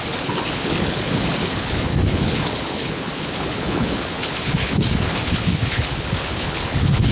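Rain falling steadily during a thunderstorm, with a low rumble of thunder swelling in near the end.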